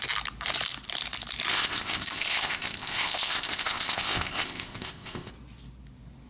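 Foil trading-card pack wrapper crinkling and tearing as it is ripped open and the cards are pulled out. The crinkling stops about four and a half seconds in.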